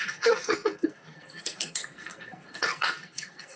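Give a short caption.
Chopsticks clicking and clinking irregularly against a ceramic bowl while eating, with short mouth noises of eating in between.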